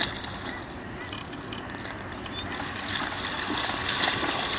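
A dog splashing as it wades and bounds out through shallow lake water, the splashing growing louder in the second half, with a sharp splash about four seconds in.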